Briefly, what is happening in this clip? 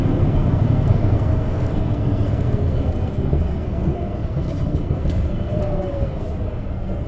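Running sound inside the cabin of an Isuzu Erga CNG (compressed natural gas) city bus, PDG-LV234N2 modified.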